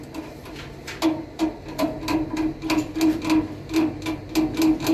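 A run of sharp clicks inside an open condensing boiler under repair, each with a short low buzz. They come about three a second, unevenly spaced, starting about a second in after a single click at the very start.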